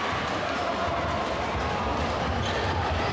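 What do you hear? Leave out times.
Basketball game in a sports hall: steady crowd noise and voices from the stands.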